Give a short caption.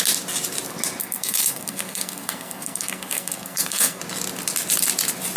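Foil Magic: The Gathering booster-pack wrapper crinkling and tearing, with playing cards being handled and flicked through, in scattered short rustles and clicks.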